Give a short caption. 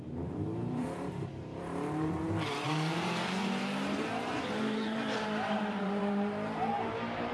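An old Toyota Corolla sedan's engine revving hard during a burnout, the revs rising and falling again and again over spinning, squealing tyres.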